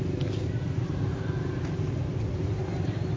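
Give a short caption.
Steady low rumble.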